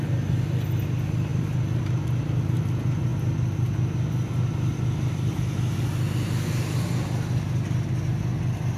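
A steady low mechanical hum with a fast, even throb, like a motor or engine running.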